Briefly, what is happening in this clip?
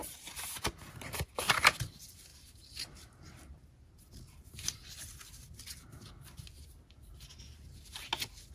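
Cardstock and twine being handled as twine is wrapped and tied around a card panel: faint, scattered rustles and light ticks.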